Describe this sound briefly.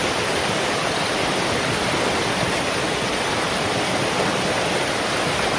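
Shallow, fast stream rushing over rocks and boulders: a steady, unbroken rush of water.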